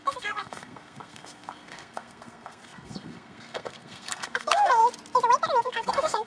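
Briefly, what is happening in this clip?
Speech only.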